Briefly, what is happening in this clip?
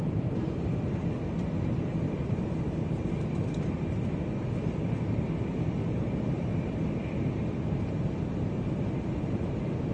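Steady rumble and rush of a Shinkansen bullet train running at speed, heard from inside the carriage, heaviest in the low end.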